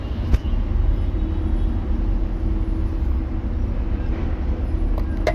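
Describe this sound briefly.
Steady low outdoor background rumble.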